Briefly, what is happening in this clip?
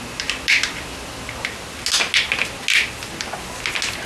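Scattered small plastic clicks and ticks of hands working a wire into a wiring-harness connector and its plastic loom.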